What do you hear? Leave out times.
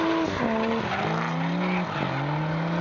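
Drift cars sliding on tarmac: the engines rev hard and drop back again and again as the throttle is worked, with tyre squeal.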